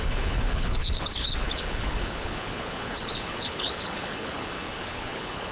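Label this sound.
songbird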